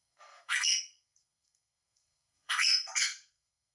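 African grey parrot giving short, harsh calls: one just under a second in, then a quick double call at about three seconds.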